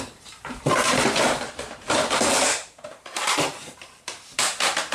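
Picture frames clattering and knocking together as they are handled and stacked, in about four short bursts of hard clicks and knocks.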